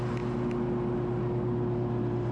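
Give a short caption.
Lawn mower engine running steadily at a constant speed, loud and even throughout.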